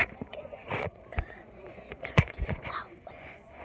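Handling noise from a phone held close to the face: a few knocks and rubs, the loudest about two and a half seconds in, over faint children's voices.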